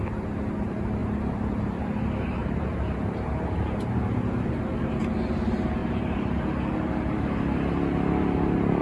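Bell 407 helicopter, a single-turbine machine with a four-blade main rotor, passing overhead: a steady rumble with a constant hum in it, growing slightly louder near the end.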